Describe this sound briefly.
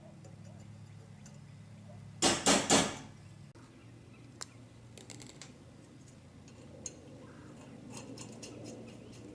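Hammer tapping a punch to drive wedges into the gap of the steel band clamped around a cast-iron cross-shaft housing, preloading the band.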